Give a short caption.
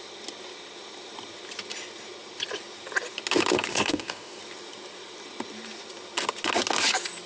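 Socket wrench loosening the head bolts on a Kawasaki ZX-7R cylinder head by hand: scattered clicks, metal clinks and short scrapes of the tool and bolts against the aluminium head, in irregular bursts with pauses between them.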